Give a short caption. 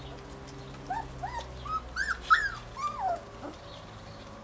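Finnish Lapphund puppies squeaking and yelping in short high calls that come in scattered clusters.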